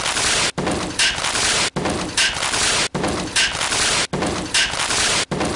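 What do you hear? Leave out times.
Loud, heavy slamming impacts, each ringing briefly.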